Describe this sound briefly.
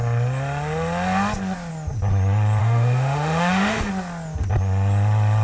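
Onboard sound of a 500 HP Mitsubishi Lancer Evolution X's turbocharged 2.0-litre four-cylinder driven hard on a snowy track. The revs climb and drop again and again through gear changes and lifts.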